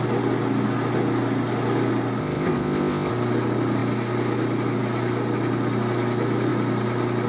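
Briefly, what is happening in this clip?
Atlas metal lathe running steadily while a carbide insert turns a shallow taper on the spinning workpiece.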